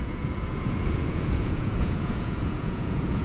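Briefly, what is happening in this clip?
Zero DSR electric motorcycle riding at road speed: a steady rush of wind and road noise with a faint high whine from the electric drivetrain.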